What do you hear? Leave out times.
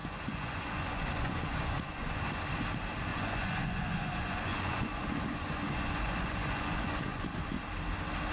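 Motorcycle riding at highway speed: a Yamaha YBR 125G's single-cylinder four-stroke engine runs hard under rushing wind on the microphone.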